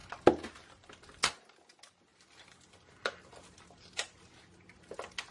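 Small hard-plastic toy backpack containers being handled and snapped open, giving a series of sharp plastic clicks and light clatter, with a few clicks close together near the end.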